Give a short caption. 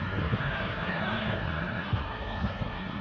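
Boeing 737-900ER's CFM56-7B jet engines running as the airliner moves slowly on the runway: a steady rushing hiss with a low hum and a faint whine.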